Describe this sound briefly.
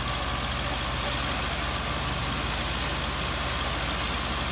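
Belarus 510 tractor's four-cylinder diesel engine running steadily under load, driving a PTO wheat straw chopper. The chopper's rotor and blown straw add a steady rushing noise over the engine's drone.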